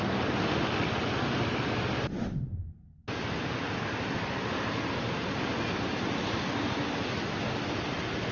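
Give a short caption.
Steady rushing noise of wind on an action camera's microphone and road traffic during a motorbike ride.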